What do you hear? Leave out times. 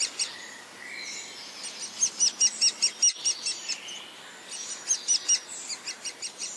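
Great spotted woodpecker chick begging from its nest hole.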